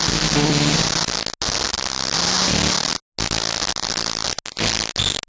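Live electric blues band with Stratocaster electric guitar and drums, heard faint and choppy, the sound cutting out completely several times.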